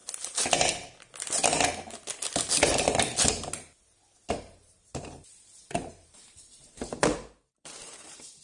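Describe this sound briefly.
Clattering and knocking of Oreo cookies and a plastic chopper bowl being handled.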